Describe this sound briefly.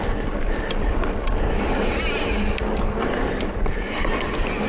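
Mountain bike ridden along dirt singletrack: steady tyre and rolling noise with a low rumble, broken by scattered sharp clicks and rattles from the bike over bumps.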